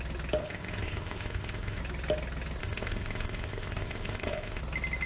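Tractor engine idling steadily, a sound laid over the toy play. Three sharp clicks about two seconds apart, as miniature bricks are dropped into the toy tractor's plastic trolley, and a brief rapid high trill near the end.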